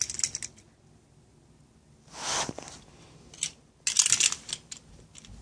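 Hot Wheels die-cast toy cars clicking and clattering as they are handled, flipped and tipped over on a ledge, in short clusters of small knocks, with a brief hiss about two seconds in.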